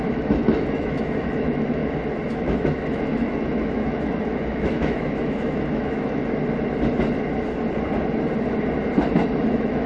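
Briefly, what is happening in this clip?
KiHa 54 diesel railcar running along the line, heard from inside its rear driver's cab: a steady diesel engine hum over the rumble of wheels on rails, with scattered clicks as the wheels pass over rail joints.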